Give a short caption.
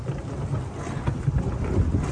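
Wind buffeting the microphone.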